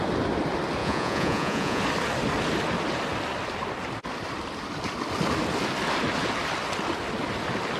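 Small surf breaking and washing over rocks at the water's edge, mixed with wind buffeting the microphone. The sound drops out for an instant about four seconds in.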